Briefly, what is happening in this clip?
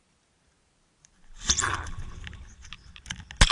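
Water splashing around an underwater fishing camera as it breaks the surface and plunges back under.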